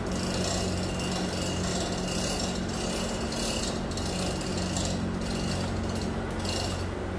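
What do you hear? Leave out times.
Steady drone of factory machinery.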